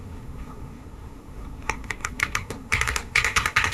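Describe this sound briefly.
Typing on a custom 60% mechanical keyboard with Hi-Tek 725 "space invader" white linear switches in an aluminum sandwich case: runs of rapid keystrokes with short pauses between.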